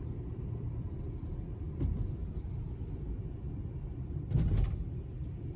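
Steady low road and engine noise heard inside a moving car's cabin, with a short, louder burst of noise about four seconds in.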